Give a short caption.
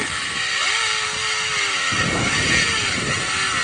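Pneumatic die grinder with a carbide burr cutting into the cast VW transaxle bell housing, opening it out to clear a 12-volt flywheel.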